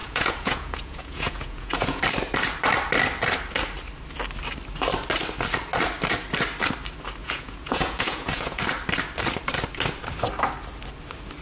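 An oracle card deck being shuffled by hand: a fast run of short card slaps and flicks in several bursts with brief pauses, thinning out near the end.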